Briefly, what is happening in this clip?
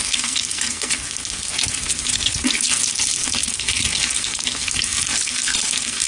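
Cooking oil hissing in a large aluminium pot.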